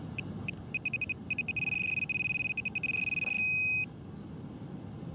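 Handheld metal-detecting pinpointer probed into beach sand, beeping on one high pitch: single beeps speed up into rapid beeps and then a steady tone as it closes on a buried coin. It ends in a brief harsher buzz and cuts off about four seconds in.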